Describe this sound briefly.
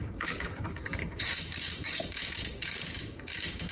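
Socket ratchet wrench clicking in quick runs of sharp ticks as it is worked back and forth to loosen the nut on the gear shaft of an Align AL-200S power feed.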